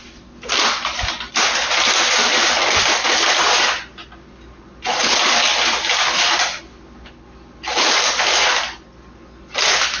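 Plastic packaging crinkling as it is handled, in about six bursts with pauses between them, the longest lasting about two seconds.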